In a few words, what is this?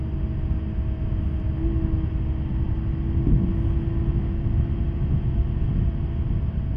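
car engine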